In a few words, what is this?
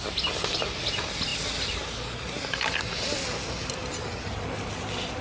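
bird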